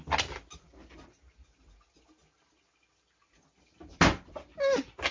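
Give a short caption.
Thumps and knocks of a small dog racing around after its bath and bumping into furniture, the frenzied running it does every time it is bathed.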